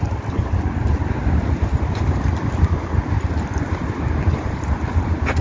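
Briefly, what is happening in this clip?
Road traffic passing on a nearby multi-lane road: steady engine and tyre noise.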